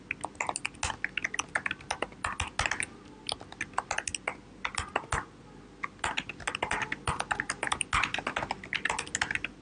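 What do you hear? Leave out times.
Typing on a computer keyboard: runs of quick key clicks broken by a few short pauses.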